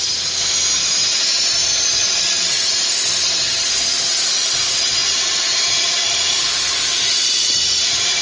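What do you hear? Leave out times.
Belt grinder running with a high-carbon steel sword blade pressed against the abrasive belt: a steady, loud grinding hiss.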